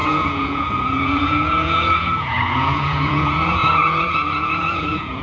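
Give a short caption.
Mid-engined Toyota MR2 drifting: its rear tyres squeal in long sustained screeches while the engine revs rise and fall under throttle.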